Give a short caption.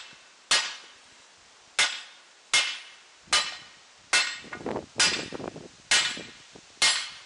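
Hammer blows forging a red-hot greatsword blade on a round steel block anvil, each a sharp ringing clang of steel on hot steel.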